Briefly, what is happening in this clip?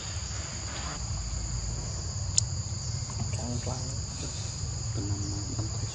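Forest insects droning in a steady, high-pitched chorus over a low rumble.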